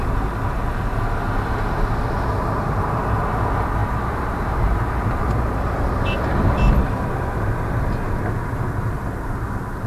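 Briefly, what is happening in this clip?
Steady engine and road noise of a car being driven through town, heard from inside the cabin.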